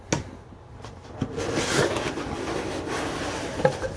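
Cardboard shipping box being handled and opened: a sharp knock about a third of a second in, then rustling and scraping of cardboard, with a few knocks near the end.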